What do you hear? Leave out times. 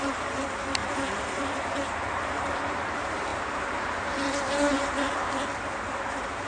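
Honeybees buzzing around an open hive: a steady hum with the wing tone of single bees wavering as they fly close.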